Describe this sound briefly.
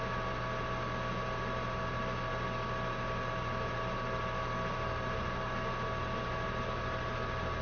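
Metal lathe running at a steady speed during single-point threading of a stainless steel part: an even machine whine of several steady tones over a low hum.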